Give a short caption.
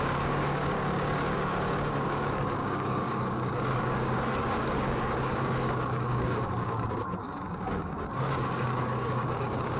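KTM 1050 motorcycle's V-twin engine running at a steady, even pace under way.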